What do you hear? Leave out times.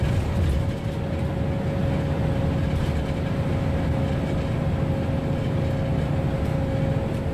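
Cabin sound of a Scania L94UB Lahti Scala city bus cruising at steady motorway speed: a dense engine and road drone with a steady gear whine from its ZF Ecomat 5HP502C automatic gearbox.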